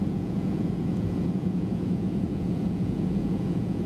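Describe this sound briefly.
Steady jet cabin drone of a Boeing 737-800 in flight, heard from a window seat beside the wing: CFM56-7B turbofan engines and airflow, a low rumble with a few faint steady tones above it.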